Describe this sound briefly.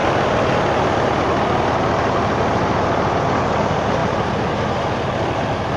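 New Holland Ghazi 65 hp diesel tractor running steadily under load, driving a belt-powered wheat thresher, with the engine and the threshing machine heard together.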